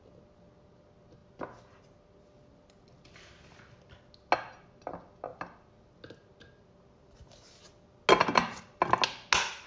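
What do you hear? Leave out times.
Dishes and utensils handled in a kitchen.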